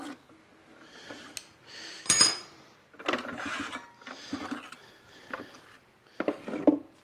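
Hand tools being lifted out of a wooden tool tote and set down on a wooden workbench: irregular clinks, knocks and scrapes of steel and wood, with a short metallic ring about two seconds in and another near the end.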